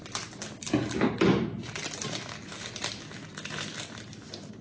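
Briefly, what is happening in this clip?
Plastic food packet crinkling and rustling in the hands as it is squeezed and handled, with a couple of louder thumps.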